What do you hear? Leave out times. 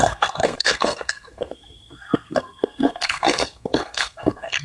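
Close-up mouth sounds of a person eating whole boiled spiced chicken (ayam ingkung) by hand: wet chewing and biting with crunchy bites, in irregular clusters with short pauses.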